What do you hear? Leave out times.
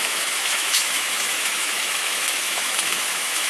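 Frying pan of hash browns, onions and smoked back bacon sizzling in a steady hiss, with a few sharp pops.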